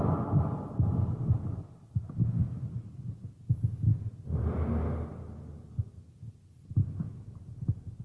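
Scattered soft low thumps and shuffling as several priests move about and sit down, with a longer shuffle about four and a half seconds in.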